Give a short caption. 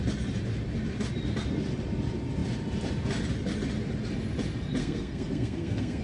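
Passenger coaches of an express train rolling past, wheels clattering over rail joints with many sharp clicks.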